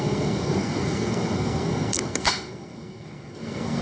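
Steady room hum from a fan or air conditioner. About two seconds in, the camera being picked up and handled gives a few sharp clicks, and the hum briefly dips.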